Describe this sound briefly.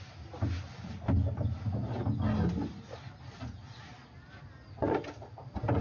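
Stiff, curved blue plastic sheeting being handled and bent over a metal frame: irregular knocks and thumps of plastic flexing and striking the frame, with rustling between them.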